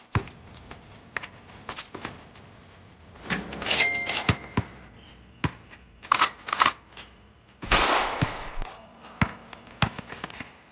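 A basketball bouncing and thudding on a concrete court during one-on-one play, in irregular single hits. A brief ringing sound comes about four seconds in and again at the end, and a loud rushing noise lasts about a second from about eight seconds in.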